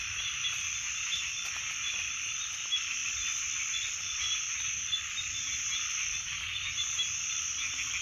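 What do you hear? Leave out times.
Night chorus of many frogs calling together without a break, a dense mass of high, rapidly repeated calls, with a few brief clicks scattered through it.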